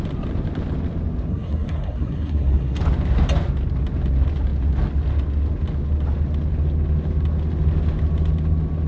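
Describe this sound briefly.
Toyota Land Cruiser 80 series driving at low steady speed, heard from inside the cabin: a steady engine hum with tyre and road noise.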